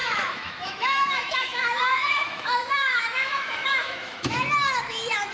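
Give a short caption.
A group of young children shouting, calling out and chattering all at once while they play.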